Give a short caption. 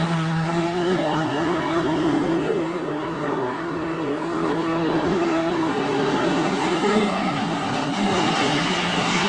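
Claas Jaguar self-propelled forage harvester and a Massey Ferguson tractor running side by side, their engines working steadily under load while chopping and blowing grass silage.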